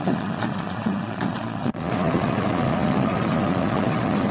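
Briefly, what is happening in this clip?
Mahindra 575 Yuvo tractor's diesel engine running steadily while it drives a square baler through the PTO shaft.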